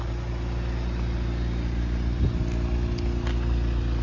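Car engine idling steadily, a constant low hum, with a few faint clicks in the second half.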